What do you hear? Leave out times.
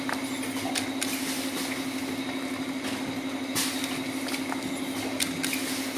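A 4-head pneumatic cup filling machine running: a steady hum with frequent short clicks and hisses through it.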